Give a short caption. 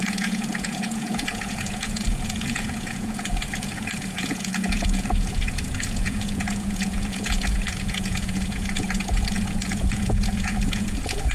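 Underwater sound picked up by a submerged GoPro.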